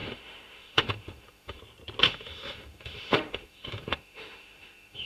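Camera being handled and repositioned: a string of irregular knocks, bumps and rustles, five or so sharper knocks among them.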